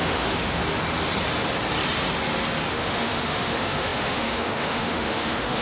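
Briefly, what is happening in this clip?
Steady hiss-like background noise with a faint low hum underneath, without distinct events.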